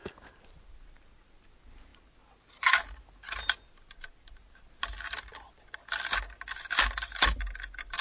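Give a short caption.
Handling of hunting gear: a string of sharp metallic clicks and clinks.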